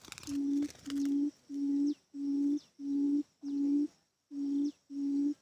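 Low, pure hooting note repeated just under twice a second, with one short pause about three and a half seconds in: the booming call of a buttonquail used as a lure at a snare trap. Faint short, high, falling chirps from small birds come now and then.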